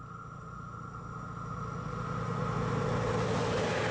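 DB class 212 diesel-hydraulic locomotive running on its own, approaching and passing close by. Its engine drone grows steadily louder, and wheel and rail noise swells in near the end as it comes alongside.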